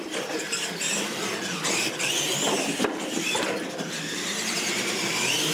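Radio-controlled monster trucks racing on a hard floor, their brushed electric motors and gearboxes whining, the pitch rising and falling with the throttle.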